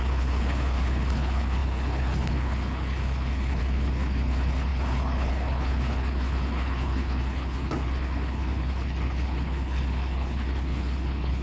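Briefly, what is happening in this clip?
A 1990 International medium-duty truck's diesel engine idling steadily with the hood tilted open, a constant low, even rumble.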